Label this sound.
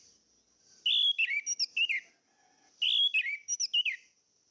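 thrush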